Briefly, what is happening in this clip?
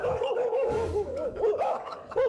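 Recorded dog barking played loudly through a portable speaker.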